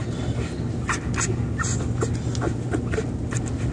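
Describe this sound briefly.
Newborn American pit bull terrier puppies nursing on their mother: many quick, irregular wet suckling clicks and smacks.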